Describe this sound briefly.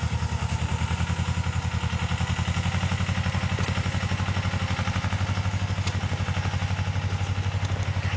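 Mahindra Jivo 245 DI compact tractor's two-cylinder diesel engine running steadily as it works the field, a fast even chugging.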